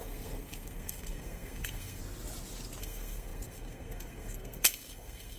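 A single sharp snip of hand pruning shears cutting through a mandarin stem, about four and a half seconds in, over the light rustle of leaves and twigs being handled.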